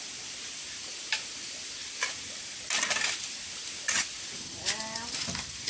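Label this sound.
tool strikes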